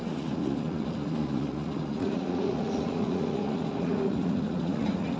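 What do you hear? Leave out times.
Cabin of a VMZ-5298.01 trolleybus driving along: a steady rumble of tyres and body.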